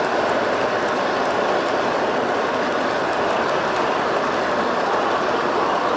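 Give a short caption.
Streamlined G scale model passenger cars rolling past close by on outdoor garden-railway track: a steady rolling noise of metal wheels on the rails.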